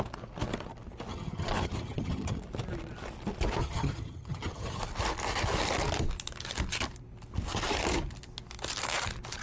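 Cardboard trading-card box being opened and its wrapped packs pulled out and handled: crinkling and rustling of pack wrappers, with a few sharp snaps of card stock.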